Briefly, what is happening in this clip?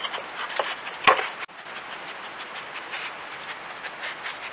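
Small wooden feeder box clattering on stone patio paving as a badger noses and pushes it about.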